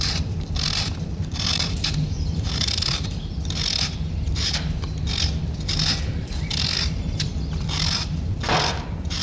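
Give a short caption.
Small serrated knife peeling a raw potato.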